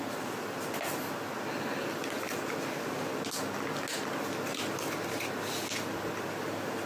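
Handling noise: a few light clicks and taps, spaced about a second apart, as hands set down a paper sheet and lift a small plastic RC helicopter out of its packaging tray.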